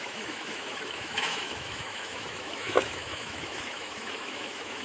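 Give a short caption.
Water steadily trickling and dripping from a raised bamboo lift net, with a few short sharp splashes as the fish in it are scooped out with a small bucket.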